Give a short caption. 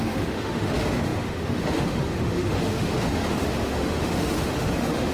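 Freight train of double-stack container well cars and autorack cars rolling past at close range: a continuous rumble and rattle of the cars, with steel wheels clicking over the rail joints again and again.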